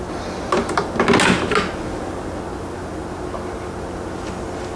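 Sheet pan being handled with oven mitts: a quick cluster of clatters and knocks between one and two seconds in.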